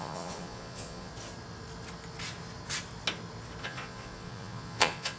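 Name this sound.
pliers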